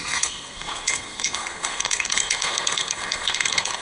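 A metal spoon stirring heated liquid soft-bait plastic in a glass measuring cup, clinking and scraping against the glass. The light clinks come sparsely at first and quicker in the second half.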